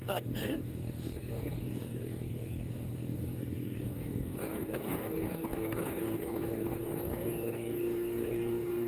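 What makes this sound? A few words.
motorcycle engine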